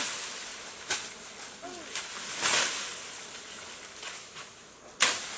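Bamboo branches and leaves swishing and rustling as they are poked and pushed, with a sharp snap about four and a half seconds in. A few faint short calls in between.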